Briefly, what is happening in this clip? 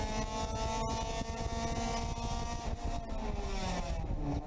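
Race car engine heard from inside the stripped cockpit, pulling hard in gear with its pitch slowly rising.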